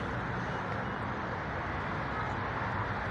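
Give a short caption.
Steady road traffic noise of cars on a city street.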